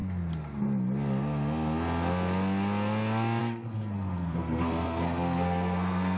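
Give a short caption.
1987 Mazda RX-7's naturally aspirated 13B two-rotor engine with headers and straight pipes, heard from inside the cabin while accelerating moderately through the gears. The engine note climbs steadily in pitch and drops briefly at three gear changes.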